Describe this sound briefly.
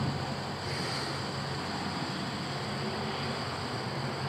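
Steady outdoor rumble with wind noise on the microphone.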